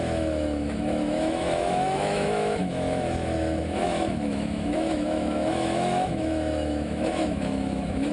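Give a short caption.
1973 Chevrolet Camaro's engine heard from inside the cabin.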